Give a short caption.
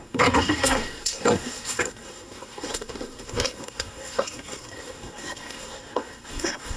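Hand work on a homemade belt sander that is not running.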